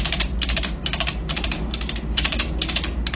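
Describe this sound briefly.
Signalex 402L electromechanical seven-segment displays flipping their segments.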